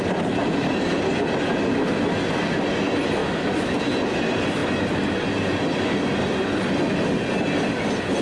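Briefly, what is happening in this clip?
Empty CSX coal hopper cars of a freight train rolling past close by: a steady, loud rumble of steel wheels running on the rails.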